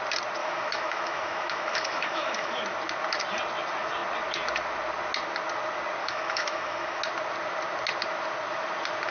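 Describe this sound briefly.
Small buttons on a FiiO E7 USB DAC headphone amplifier being pressed to step through its menu.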